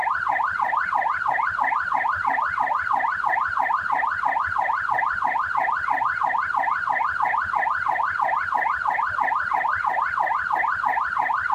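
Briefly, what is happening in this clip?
Australian police car siren in yelp mode.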